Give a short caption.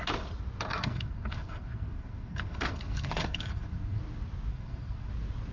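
Metal hand tools clinking and tapping in irregular, sharp clicks, some ringing briefly, over a steady low rumble.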